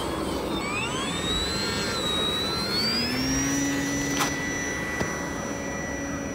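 Distant RC plane's electric motor and propeller whining as it throttles up on snow: the pitch wavers, rises from about half a second in, and settles into a steady high whine by about three and a half seconds in. A single sharp click sounds about four and a half seconds in.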